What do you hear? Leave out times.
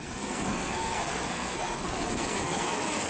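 Sea surf washing onto the shore.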